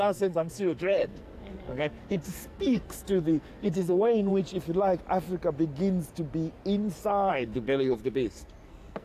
Brixton Market, London Borough of Lambeth, London, UK - Dread in the belly of the beast…
We are walking down Coldharbour Lane and across Brixton Market with the writer George Shire. He takes photographs. I fixed a bin-aural mic on his shirt… capturing his descriptions, memories and thoughts… an audio-walk through Brixton and its histories, the up-rise of black culture in the UK…
the recording is part of the NO-GO-Zones audio radio project and its collection:
13 March